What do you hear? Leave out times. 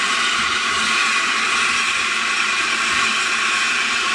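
Steam hissing steadily from BR Standard 8P steam locomotive 71000 Duke of Gloucester as it stands in steam.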